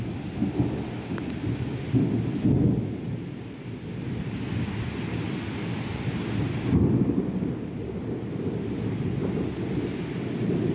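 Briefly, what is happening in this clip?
Heavy rain pouring in a strong, gusting storm.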